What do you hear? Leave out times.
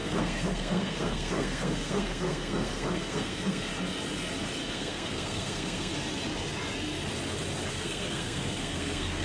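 BR Standard Class 2MT steam locomotive 78022 heard from its own footplate as it runs slowly along a station platform.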